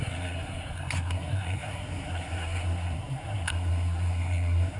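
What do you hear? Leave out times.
Twin Mercury 496 Mag big-block V8 inboards on a 2001 Formula 33SS running at low speed with a steady low rumble.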